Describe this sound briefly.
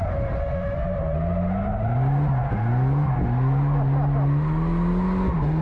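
Volvo 940 Turbo's turbocharged four-cylinder engine revving up and down on the throttle through a drift.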